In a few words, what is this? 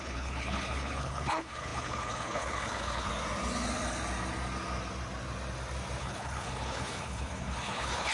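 truck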